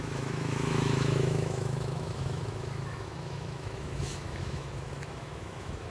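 A motor vehicle engine running steadily, growing briefly louder about half a second in.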